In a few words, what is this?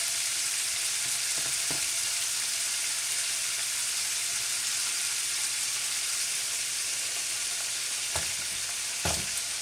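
frying food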